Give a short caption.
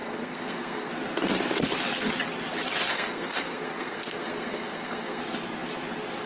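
Chewing a crunchy fried taquito.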